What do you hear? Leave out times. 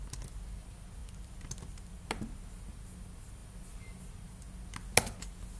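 Typing on a computer keyboard.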